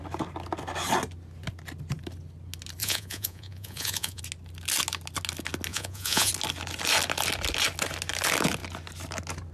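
Foil wrapper of an O-Pee-Chee Coast to Coast hockey card pack being torn open by hand and crinkling. Light rustles at first, then louder tearing and crinkling through the second half, stopping shortly before the end.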